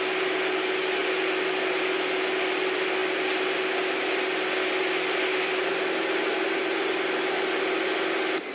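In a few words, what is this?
machine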